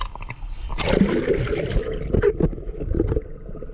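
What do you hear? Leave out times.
Water heard from a camera held underwater by a swimmer doing combat sidestroke: bubbling from his exhaled breath and rushing, sloshing water in uneven surges with each stroke.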